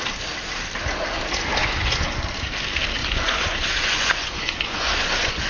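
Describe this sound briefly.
Bicycle tyres rolling fast over a gritty dirt track, with a steady crackle of grit and small clicks and rattles from the bike, while wind buffets an action camera's microphone with a low rumble.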